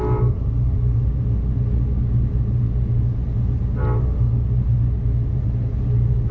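Amtrak Cascades train rumbling steadily along the rails while its locomotive horn sounds a grade-crossing signal: a long chord-like blast ends about half a second in, a short blast comes about four seconds in, and a final long blast begins near the end.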